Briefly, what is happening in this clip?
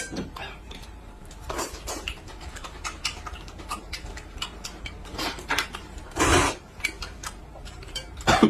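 Close-up eating sounds: noodles slurped from a metal bowl in short, irregular slurps, with chopsticks clicking against bowls and plates in between.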